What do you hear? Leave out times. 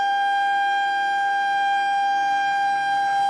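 Civil defense siren sounding a steady, pitched tone with many overtones.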